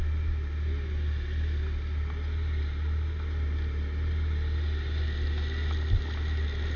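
Snowmobile engine idling with a steady low drone, and one short knock about six seconds in.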